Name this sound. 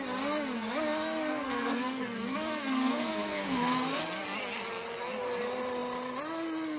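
model boat engine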